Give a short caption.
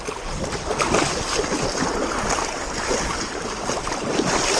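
Fast, shallow river water rushing steadily, with splashes from a hooked sockeye salmon thrashing at the surface and wind buffeting the microphone.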